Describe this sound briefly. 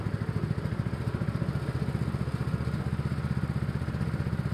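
Small engine of a rail trolley running steadily with an even pulse as it moves slowly along the track.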